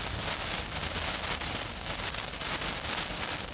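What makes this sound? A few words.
fuse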